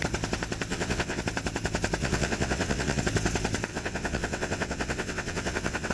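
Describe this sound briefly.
Helicopter in flight, its rotor blades chopping in a fast, even beat over the steady run of the engine, heard from inside the cabin with the side door open.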